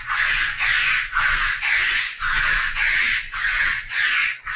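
Sticky lint roller being rolled back and forth over a cloth table mat, a rasping rub about twice a second.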